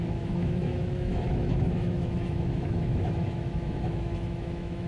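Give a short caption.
Tractor-drawn aerial ladder truck driving, heard from inside its rear tiller cab: a steady low rumble of engine, driveline and road.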